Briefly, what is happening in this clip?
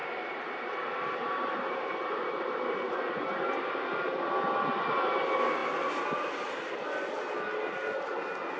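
Diesel construction machinery running steadily during concrete pouring, the concrete pump and truck mixer on a work barge: a continuous engine drone with held whining tones.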